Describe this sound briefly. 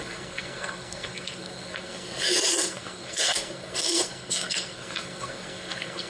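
Slurping hotpot greens and soup off chopsticks.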